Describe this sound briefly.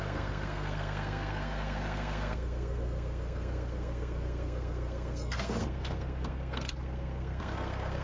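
Bobcat skid steer engine running steadily as the machine moves onto the trailer.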